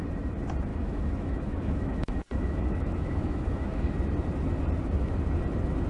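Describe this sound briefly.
Steady low rumble and hiss of room background noise.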